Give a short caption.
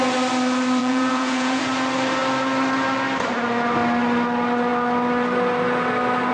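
Aston Martin DBR9 GT1 race car's V12 engine passing.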